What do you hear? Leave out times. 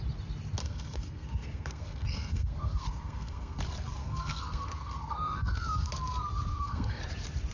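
Quince leaves being picked by hand from the tree.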